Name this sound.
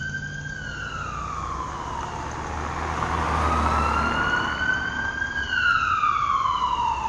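siren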